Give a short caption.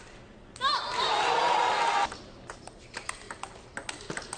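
Table tennis ball being hit back and forth and bouncing on the table in a rally, a series of sharp, light ticks.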